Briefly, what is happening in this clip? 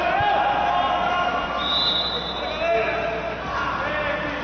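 Live sound of a futsal game in an echoing sports hall.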